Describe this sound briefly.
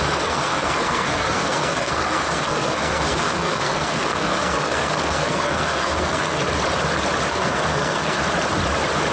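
Shallow rocky creek flowing over stones: a steady rush and trickle of water.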